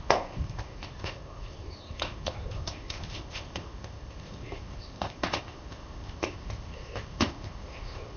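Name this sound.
footsteps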